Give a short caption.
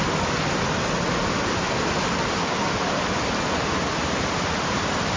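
Floodwater rushing and pouring steadily.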